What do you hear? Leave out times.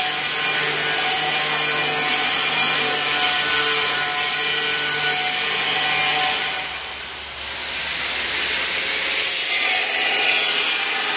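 Electric angle grinder cutting ceramic floor tile.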